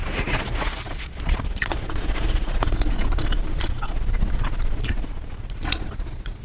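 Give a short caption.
Close-up eating sounds over a bowl of meatball soup: chewing, slurping broth off a metal spoon, and the spoon and fork clicking against the ceramic bowl.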